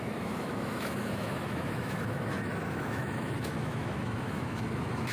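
Steady road traffic noise: the low rumble of vehicle engines, with a motor scooter going by. A few brief clicks come about a second in, near four seconds and near the end.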